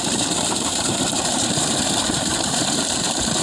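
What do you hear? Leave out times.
Water gushing from a borewell's outlet pipe and splashing onto a flooded paddy field: a steady rushing noise.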